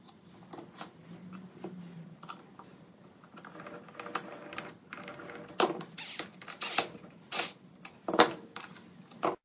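Hand-handling noises of small wooden parts on a plywood box: a few soft taps and scrapes, then louder irregular clicks and knocks from about five and a half seconds in as a glued wooden piece is pressed and fitted against the plywood case, with a run of quick lighter clicks near the end.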